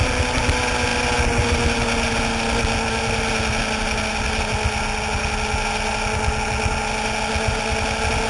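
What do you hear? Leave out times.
Suzuki GSX-R sportbike's inline-four engine running at a steady cruising speed over heavy wind rush.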